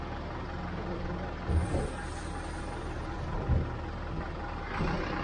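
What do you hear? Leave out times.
Vehicle engine running steadily, with a handful of short thumps and clunks spread through it.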